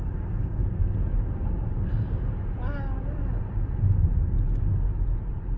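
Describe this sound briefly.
Car driving on a narrow country road, heard from inside the cabin: a steady low rumble of engine and tyre noise.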